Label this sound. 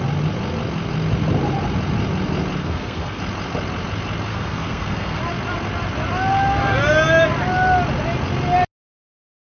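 vehicle engine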